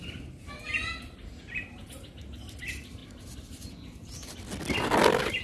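Birds chirping, with a few short calls in the first three seconds, then a louder rushing noise about five seconds in.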